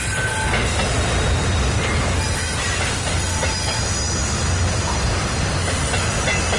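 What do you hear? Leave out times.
Double-stack container freight train rolling past across a steel girder bridge: a steady low rumble of wheels on rail, with thin high-pitched wheel squeals that come and go.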